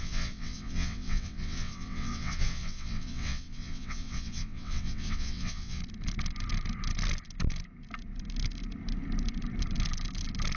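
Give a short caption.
Steady rumble of riding a bicycle: wind buffeting the camera's microphone and tyre noise on the road, with car traffic around.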